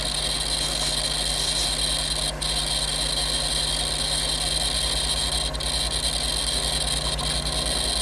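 Steady background hum and hiss with a faint high whine and no distinct events: electrical or equipment noise.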